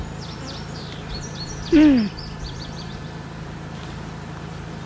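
Small birds chirping over a steady low hum, with one loud, short falling tone about two seconds in.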